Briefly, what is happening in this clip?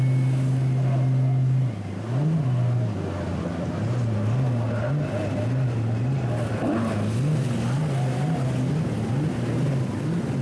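A watercraft engine running with a steady drone.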